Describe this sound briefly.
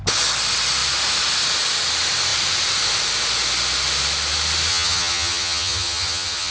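Air rushing out of a BFGoodrich all-terrain tyre through a tyre deflator on the valve stem.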